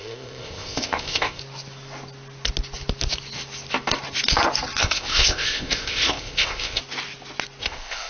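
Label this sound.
locking pliers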